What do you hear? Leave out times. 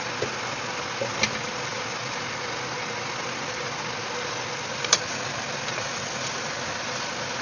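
Cubed meat sizzling steadily as it fries in a pan, over a constant hum. A few sharp clicks and scrapes of a wooden spatula against the pan are spread through the sound.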